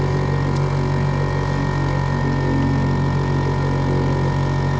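A small boat's outboard motor running steadily at an even speed.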